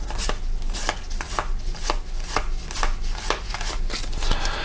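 1993 Topps baseball cards being flipped one at a time from a stack, each card giving a light click as it is slid off and snapped onto the pile, at roughly three a second in an uneven rhythm.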